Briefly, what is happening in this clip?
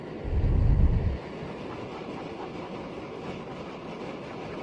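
Outdoor wind blowing steadily.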